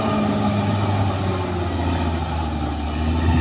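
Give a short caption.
Caterpillar D6R XL bulldozer's diesel engine working under load as the dozer pushes earth with its blade.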